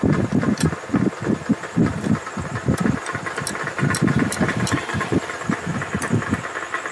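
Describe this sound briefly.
A low, uneven throbbing rumble runs throughout. A few light metallic clicks come through it as small gearshift parts are handled and fitted into the open crankcase.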